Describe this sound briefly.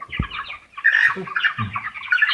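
A flock of 27-day-old broiler chickens peeping and chirping.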